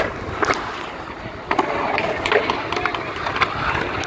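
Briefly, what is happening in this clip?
Skateboard rolling and carving through a concrete bowl.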